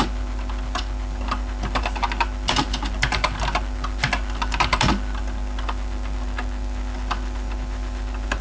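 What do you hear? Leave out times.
Keys of an Acorn Electron home computer's keyboard being typed slowly and unevenly.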